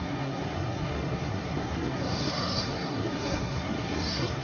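Steady machine hum with several steady tones, from a running Woodmaster WM-1500C4 four-head CNC mortising machine and shop equipment. A few short, high hiss-like bursts come in a little after halfway.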